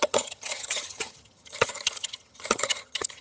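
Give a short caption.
Handling noise from a camera microphone rubbing and bumping against clothing.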